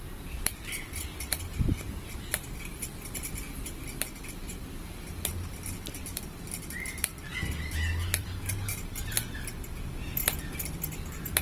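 Pliers cutting and clinking against wire netting: a scattering of sharp, irregular metallic clicks and snips.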